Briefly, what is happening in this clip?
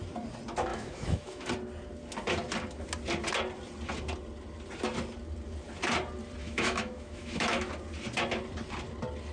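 Front-loading washing machine drum spun by hand and turning freely with a single towel inside: a steady low rumble with irregular clicks and knocks.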